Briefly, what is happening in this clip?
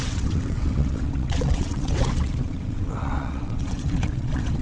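Wind buffeting the microphone over choppy water lapping at a kayak, with a few sharp water splashes as a speckled trout thrashes at the surface near the boat.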